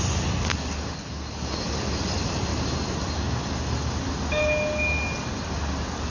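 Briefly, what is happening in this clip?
A Long Island Rail Road diesel commuter train standing at the platform with a steady low rumble, its air brakes letting out bursts of hiss: a short one.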